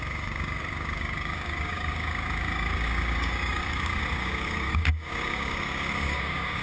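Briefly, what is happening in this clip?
Go-kart engine heard from on board while driving laps, its pitch rising and falling with the throttle through the corners.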